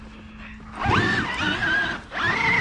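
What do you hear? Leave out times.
Traxxas RC monster trucks' brushless electric motors and drivetrains whining in repeated bursts as they are throttled through snow. The whine rises and falls in pitch with each burst.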